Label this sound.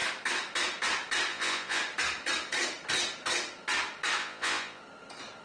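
wire brush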